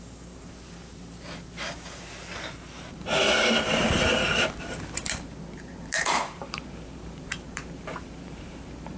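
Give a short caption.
Tabletop handling sounds as a beer can and dishes are set down.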